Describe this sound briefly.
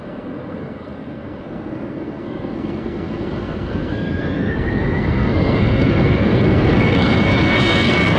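A twin-engine business jet's engines climbing away after takeoff, a steady low rumble.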